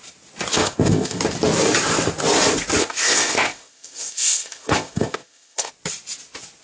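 Handling noise: rubbing and scraping for about three seconds, then a scattering of light clicks and taps.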